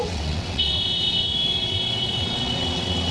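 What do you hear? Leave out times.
Road traffic heard from inside a moving car: a steady low engine and road hum.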